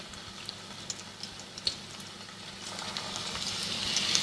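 Flour-dredged pike pieces sizzling in hot sunflower oil in a frying pan, with scattered small crackles. Faint at first, the sizzle grows louder about three seconds in as more pieces are laid into the pan.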